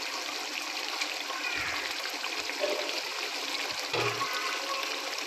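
Thick masala gravy bubbling and sizzling steadily in a pan as steamed egg pieces are set into it, with a dull knock about four seconds in.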